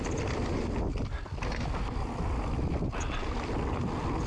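Wind buffeting the microphone over the rumble of mountain bike tyres rolling down a loose gravel trail, with a few brief knocks from the bike over the bumps.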